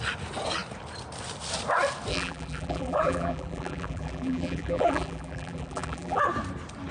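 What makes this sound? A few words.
dog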